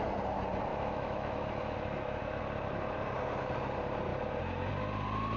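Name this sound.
motorcycle engine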